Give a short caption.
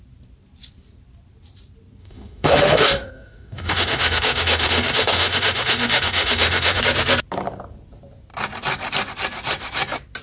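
Food preparation on a wooden cutting board.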